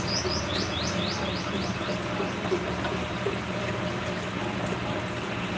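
A bird gives a quick run of about a dozen high chirps that step down in pitch, lasting about two seconds, over a steady wash of running water and a low hum.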